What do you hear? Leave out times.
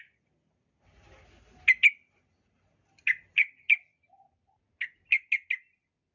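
Yellow-vented bulbul singing.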